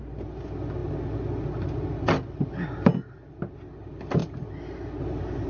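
About five sharp knocks of a hammer and pry bar working at the floor, bunched in the middle, the loudest about two and a half seconds in. A steady low hum runs underneath.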